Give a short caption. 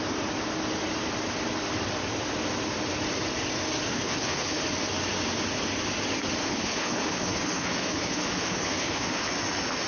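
Distant diesel freight train approaching, led by GE C40-9W locomotives: a steady low engine and rail rumble that grows slightly louder as it nears.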